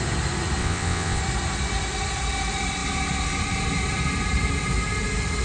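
Steady low-level hiss and hum with a few faint steady tones, and no distinct event.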